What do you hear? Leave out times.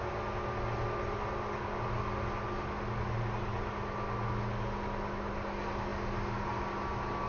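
Tobu 10000 series electric train running at speed, heard from inside the passenger car: a steady rumble of wheels and running gear with a low hum that pulses, and a faint higher tone that comes and goes.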